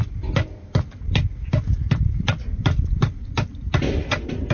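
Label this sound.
hammer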